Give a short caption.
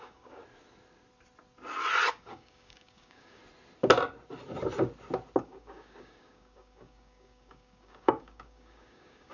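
Pencil drawn along a metal square across plywood in several short scratchy strokes, with a couple of sharp clicks as the square is shifted and set down on the wood.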